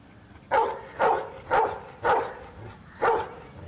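Golden retriever barking five times, short loud barks about half a second apart with a longer pause before the fifth, counting out its answer to a sum by the number of barks.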